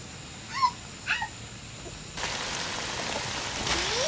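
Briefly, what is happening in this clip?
Rice frying in a hot metal wok.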